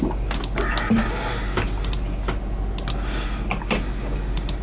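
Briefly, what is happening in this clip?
Computer mouse clicking repeatedly at an irregular pace, re-running a web list randomizer over and over.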